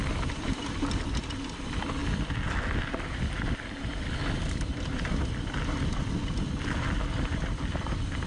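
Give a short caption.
Wind buffeting the camera microphone on a fast mountain-bike descent.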